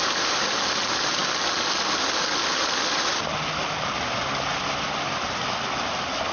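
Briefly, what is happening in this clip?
Fountain water splashing and falling into basins, a steady rushing noise.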